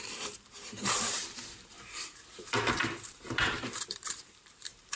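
A deck of cards being shuffled and handled by hand. A brushing rush of cards comes about a second in, then two quick bursts of flicking card clicks near three seconds and three and a half seconds.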